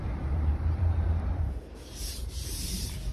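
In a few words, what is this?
clicks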